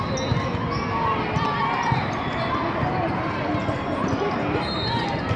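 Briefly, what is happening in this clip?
Volleyball rally in a large, busy hall: many voices of players and spectators from the surrounding courts chatter and call out, over the thuds of volleyballs being hit and bouncing.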